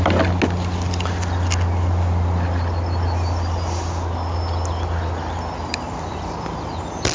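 A few light clicks of tackle being handled, then near the end a single sharp snap of a bait catapult firing a pouch of casters. Under it runs a steady low hum that slowly fades.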